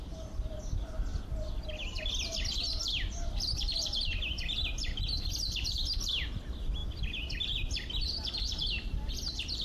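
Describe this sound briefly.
Black-throated grosbeaks (bico-de-pimenta) singing: four bouts of quick, high, down-slurred notes repeated in phrases, with short pauses between the bouts.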